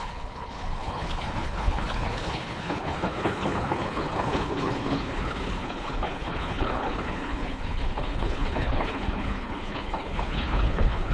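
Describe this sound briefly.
Steam-hauled train behind Bulleid Battle of Britain class pacific 34053 Sir Keith Park running past, its wheels rumbling and clattering over the rail joints.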